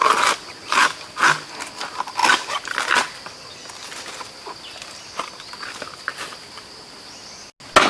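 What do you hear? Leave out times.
Short crackling, tearing strokes from a banana tree trunk as its layers are worked apart by hand, in two bursts, over a steady high insect drone.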